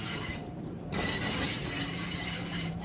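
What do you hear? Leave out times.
Doctor Yellow type 923 Shinkansen cars being towed slowly over works track, their steel wheels squealing and screeching on the rails.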